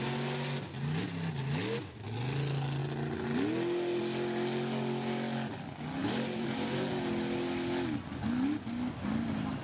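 Mud-racing truck's engine revving hard as it pulls through the mud. The pitch climbs quickly and holds high several times, with a long high stretch in the middle and short quick revs near the end, over a steady rushing noise.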